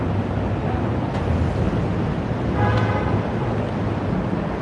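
Steady city street traffic noise with a low engine hum, and a brief higher-pitched tone about three seconds in.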